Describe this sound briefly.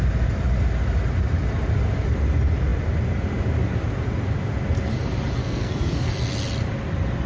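City street traffic: cars and buses running in slow, queued traffic with a steady low rumble.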